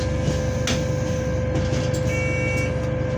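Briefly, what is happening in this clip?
Inside a moving double-decker bus: a steady mid-pitched whine, the uploader's 'weird fan noise', holds over the low rumble of the running bus.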